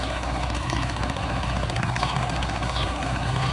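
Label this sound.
bird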